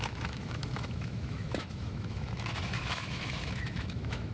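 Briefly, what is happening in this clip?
Portable gas stove burning steadily under a stainless steel pot of water at the boil, with a few sharp metallic clinks of the pot lid and dishes.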